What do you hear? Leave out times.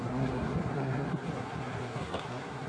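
TU2 narrow-gauge diesel locomotive's V12 diesel engine running steadily as it moves slowly along the track with a flat wagon, with wind buffeting the microphone.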